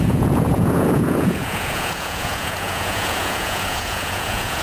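Wind buffeting the microphone with a loud low rumble for about two seconds at the start, then a steady wash of wind and small waves lapping at the shoreline.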